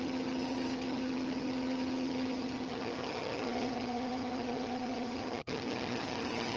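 Electric posho mill, a motor-driven hammer mill, running steadily while grinding maize into flour: a loud, even grinding noise over a steady motor hum, broken by a momentary dropout about two-thirds of the way in.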